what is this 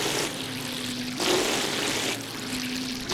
Soundscapes > Indoors
The sound a bright splash with a lot of high frequency content Sound recorded while visiting Biennale Exhibition in Venice in 2025 Audio Recorder: Zoom H1essential